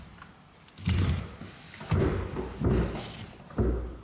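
Four dull thuds about a second apart inside a Ford Mustang's cabin as the driver works the pedals and controls, with no starter cranking: the flood-damaged car recognises the clutch but won't start.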